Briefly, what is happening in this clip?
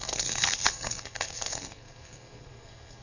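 Plastic wrapper of a Topps Total baseball card pack crinkling as it is torn open and pulled off the cards.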